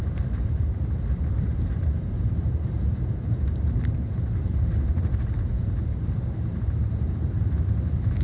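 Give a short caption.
Inside the cabin of a 2003 BMW 318i (E46) on the move: a steady low rumble of the four-cylinder engine and the tyres on the road.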